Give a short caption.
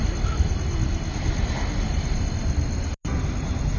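Crickets trilling steadily in the night background over a low rumble.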